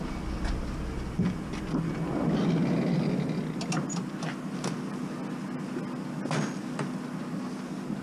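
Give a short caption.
Irregular knocks, clicks and clatters of hard objects being handled and moved.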